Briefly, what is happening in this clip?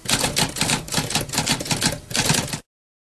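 Typewriter keys clacking in a quick, uneven run.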